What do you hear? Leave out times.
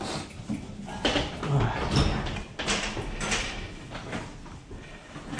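Knocks, rattles and clatter of a bicycle being handled in an electric-train carriage and hoisted onto the overhead metal luggage rack, over a low steady hum.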